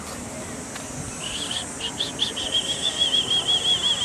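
A small bird's high trill: a quick run of identical chirping notes, about eight a second, starting about one and a half seconds in and lasting nearly four seconds.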